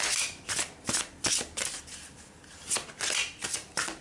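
A deck of oracle cards being shuffled by hand: quick, crisp shuffling strokes in short runs, with a pause of about a second around two seconds in.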